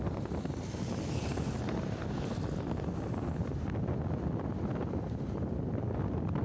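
Wind buffeting the microphone on a moving motorcycle, a steady roar with the engine and tyre noise underneath. A thin high whine comes in twice in the first three seconds.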